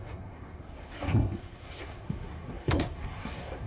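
Wooden cabinet or closet doors in a motorhome being handled, with two knocks about a second and a half apart, over a low steady hum.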